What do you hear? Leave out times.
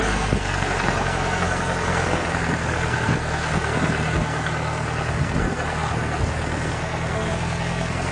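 4x4 jeep's engine running steadily.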